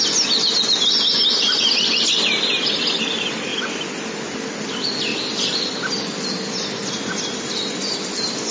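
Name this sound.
bird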